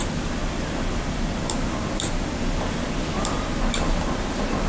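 Computer mouse button clicking: about five sharp clicks, mostly in press-and-release pairs about half a second apart, over a faint steady hiss.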